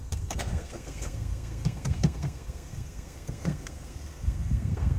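Mazda 3 engine being started and running, heard from inside the cabin as a low rumble, with a few light clicks scattered through.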